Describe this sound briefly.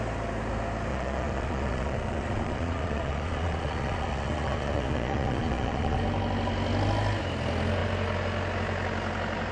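Case 580 Super M II backhoe's four-cylinder turbo diesel engine running steadily, its pitch shifting several times as the machine is moved and worked.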